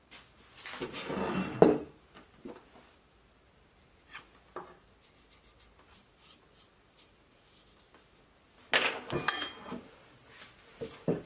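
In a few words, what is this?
hacksaw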